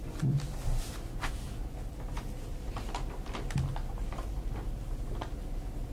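Ink brush and hands working on calligraphy paper: scattered light scratching, rustling and small taps, with two duller thumps, one just after the start and one about three and a half seconds in.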